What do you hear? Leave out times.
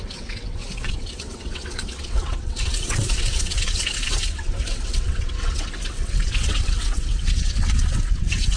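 Water trickling and dripping, with scattered small splashes over a steady low rumble.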